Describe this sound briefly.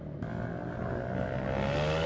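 A Honda GTR 150's single-cylinder engine running under way.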